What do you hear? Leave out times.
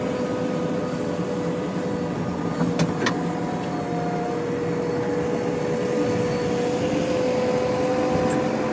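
JCB 3DX backhoe loader's diesel engine running under work with a steady drone, its pitch sagging briefly now and then as the hydraulic arm digs and swings. A few sharp knocks.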